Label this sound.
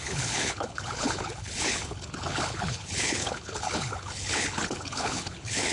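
water splashing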